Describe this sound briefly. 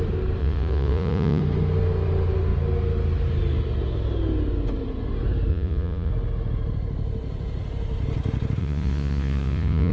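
Honda NC750X's parallel-twin engine running under way, its pitch rising and falling several times as the rider accelerates and eases off through the bends. A steady hum sits under it.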